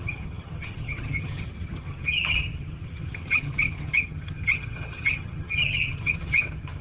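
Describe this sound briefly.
Small songbird chirping outdoors.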